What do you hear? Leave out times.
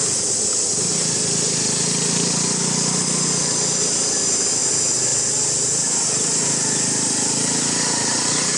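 A steady, high-pitched chorus of insects buzzing without a break.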